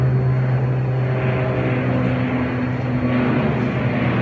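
Steady low machine hum, with fainter steady tones joining it about one and a half seconds in.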